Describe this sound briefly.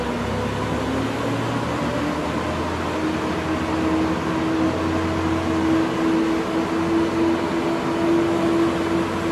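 Zamboni ice resurfacer running, its engine giving a steady hum over a constant noisy wash.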